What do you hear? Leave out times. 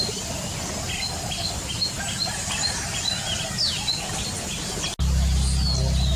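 Many birds chirping, with short chirps throughout.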